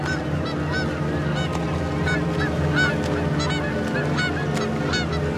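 A large flock of geese calling, many short calls overlapping several times a second, over a steady low hum.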